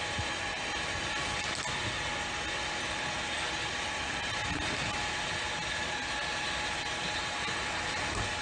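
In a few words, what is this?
winch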